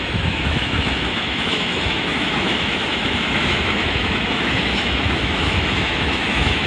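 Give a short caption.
Container freight train rolling past, with a steady noise of its wheels on the rails.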